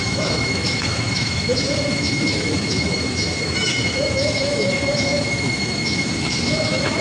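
Outdoor wildlife ambience: a short high chirp repeating about twice a second over a steady high-pitched whine and a low background rush.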